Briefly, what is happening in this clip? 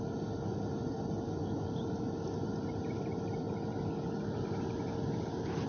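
Outdoor ambience of insects chirping steadily at a high pitch over a constant low hum.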